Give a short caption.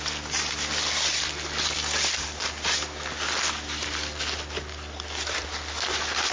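Screen-tent wind panels rustling and crinkling as they are handled and attached to a pop-up screen tent, with scattered clicks. A steady low hum runs underneath.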